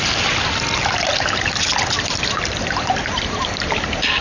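Water trickling and dripping as a hand scoops soaked long-grain rice out of its soaking water in a steel basin, with small clicks and a sharp tap about two seconds in.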